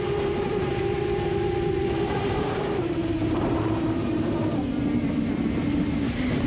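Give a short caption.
Multirotor drone's propellers whining steadily over a rough rushing noise.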